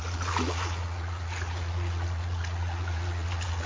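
Outdoor shoreline ambience: a steady low rumble with a faint hiss, and faint voices in the background.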